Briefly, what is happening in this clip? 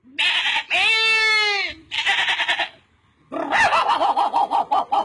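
A man imitating farm animals with his voice, here calls that sound like a chicken.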